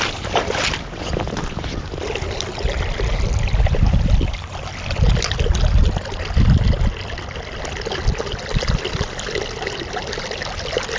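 Fast-running creek water rushing and trickling, with a few low rumbles about midway.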